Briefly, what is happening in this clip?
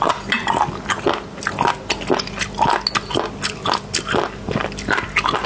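Close-miked crunchy chewing and biting of marinated razor clam pieces.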